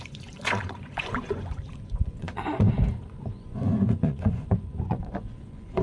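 White plastic bucket scooped through the river water with splashing and sloshing, then set down hard on the boat's floor with a loud hollow thud about two and a half seconds in. Smaller knocks and handling clatter follow, with a louder clatter near the end as the bucket's lid goes on.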